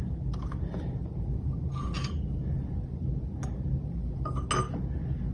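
A few light metallic clicks and clinks as steel clutch-pack parts are handled on a workbench, the sharpest about four and a half seconds in, over a low steady hum.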